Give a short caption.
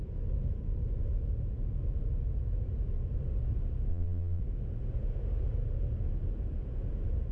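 Steady rumble of a car being driven.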